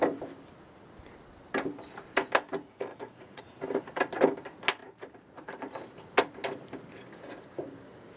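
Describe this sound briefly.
Aviation tin snips cutting the sheet-metal rain gutter to enlarge a downspout hole.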